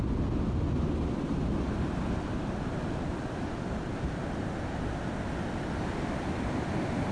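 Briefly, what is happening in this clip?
Ocean surf.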